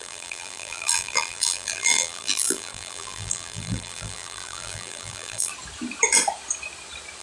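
Close-up eating and drinking sounds: short, sharp wet clicks and smacks in a cluster from about one to two and a half seconds in and again about six seconds in, with soft low thumps between.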